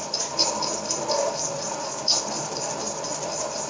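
Two small model steam beam engines running together: a steady rhythm of soft, high hissing exhaust puffs, about three a second, over a fainter steady hum, with one sharper click about two seconds in.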